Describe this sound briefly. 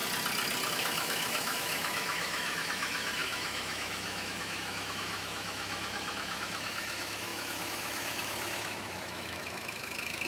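1929 Ford Model AA truck's four-cylinder engine running as the truck drives along the street.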